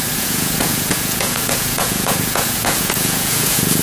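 Domestic cat purring while being stroked, the purr swelling near the end. Through the middle come about ten sharp clicks, three or four a second.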